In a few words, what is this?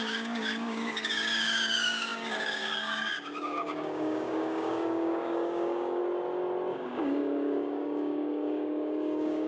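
drag car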